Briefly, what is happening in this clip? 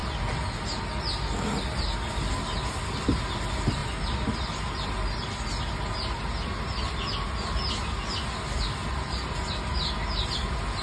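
A small animal peeping.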